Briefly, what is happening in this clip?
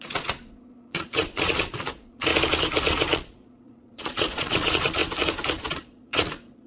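1980 IBM Selectric III electric typewriter typing in fast runs, its golf-ball type element striking the cardstock keystroke after keystroke.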